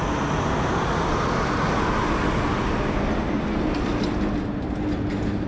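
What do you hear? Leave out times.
A large vehicle passing close by on a city street.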